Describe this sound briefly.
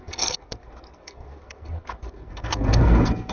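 Metal engine parts and hand tools clinking and scraping while a Honda CG125's cylinder head is fitted over its studs and its nuts are started with a T-handle socket wrench. Many short sharp clicks, with three longer scraping, rubbing noises.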